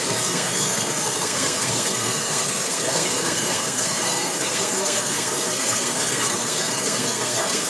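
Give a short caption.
Heavy rain in a storm falling steadily, a dense even hiss.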